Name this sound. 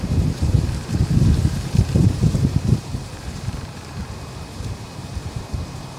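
wind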